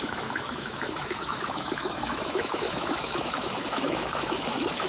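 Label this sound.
waterfall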